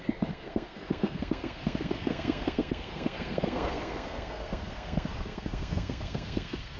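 Skis sliding and scraping over packed snow, with a rapid, irregular clatter through the first half, and wind rushing over the microphone.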